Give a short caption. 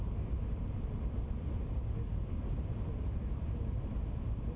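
Cabin noise of an N700-series Shinkansen running at speed through a tunnel: a loud, steady rumble with a hiss on top.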